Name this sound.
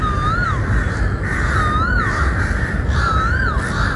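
crow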